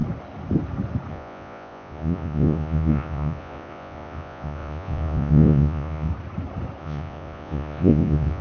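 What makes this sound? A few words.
microphone noise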